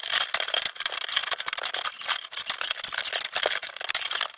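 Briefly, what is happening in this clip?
Dense clatter and cracking of wood as a wooden cabinet is smashed apart with a sledgehammer and the broken boards are handled. The sound is thin.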